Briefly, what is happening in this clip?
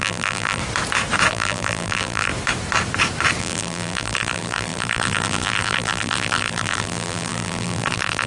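Gloved hands squeezing a tube of brake grease and working it onto a caliper slide pin.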